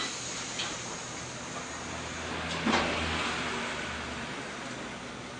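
Interior ride noise of a Skoda articulated electric trolleybus: a steady low hum and rumble, with a louder noisy surge about two and a half seconds in.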